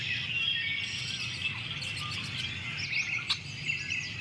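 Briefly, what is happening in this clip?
Many birds chirping and calling at once, with quick overlapping whistles, trills and short gliding notes.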